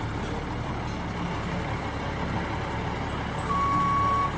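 Diesel engine of a MAN concrete mixer truck running with a steady low rumble. Near the end a reversing alarm starts beeping, one steady tone, twice.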